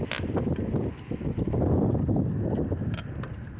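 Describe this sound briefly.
Rushing wind noise on the microphone of a camera carried on a moving bicycle, an uneven rumble, with scattered clicks and knocks from the bike and camera.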